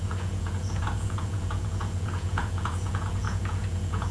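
Computer mouse clicking repeatedly at an irregular pace, a few clicks a second, over a steady low hum.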